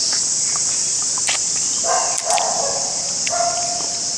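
Steady, high-pitched insect chorus, with a few soft wet clicks and slurps in the middle as a ripe wild mango is sucked through a hole bitten at its stem end.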